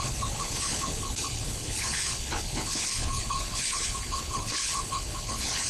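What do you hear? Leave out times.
Buffalo being milked by hand.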